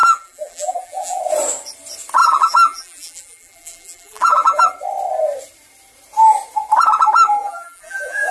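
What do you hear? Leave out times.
Zebra dove (Bangkok-type perkutut) singing: about ten cooing phrases with short pauses between them, each a lower warbling coo run into a quick stuttering burst of higher notes.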